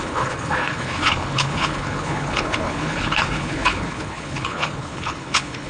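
Rubik's cube being turned fast by hand in a speed solve: irregular plastic clicks and clacks as the layers snap round, a few sharper than the rest.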